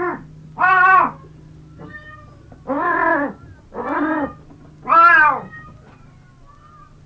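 Siamese cat meowing five times, each meow rising then falling in pitch, with a longer pause after the second; the fifth meow is the loudest.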